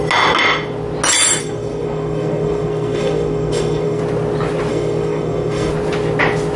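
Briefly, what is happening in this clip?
Sharp clatters of tableware.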